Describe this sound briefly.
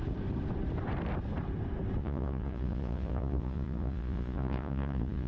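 Honda Super Cub C125's air-cooled single-cylinder four-stroke engine and exhaust running steadily while riding, with heavy wind buffeting on the microphone.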